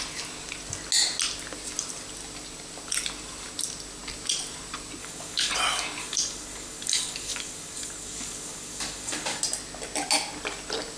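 Wet chewing and swallowing of a thick, sticky mouthful of Vegemite, broken by short clicks and scrapes of a metal spoon digging in the jar. A low knock comes at the very end.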